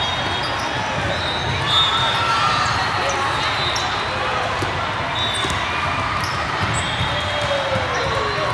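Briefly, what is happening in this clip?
Busy indoor volleyball tournament ambience in a large echoing hall: a steady din of players' voices and shouts, with volleyballs being struck and bouncing across the courts, and short high whistle blasts now and then from referees.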